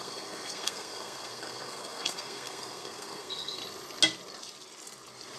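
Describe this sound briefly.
Beaten eggs sizzling as they fry in hot oil in a pot, with a few sharp taps of a spatula against the pot.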